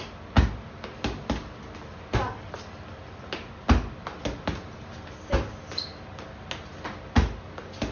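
Gloved punches and kicks striking an Everlast heavy bag: a deep thud every second and a half or so, with lighter smacks in between.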